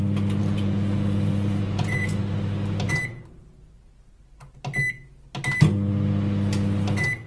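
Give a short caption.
Microwave oven beeping again and again, each beep a short high tone, with clicks and repeated runs of the oven's low hum starting and stopping.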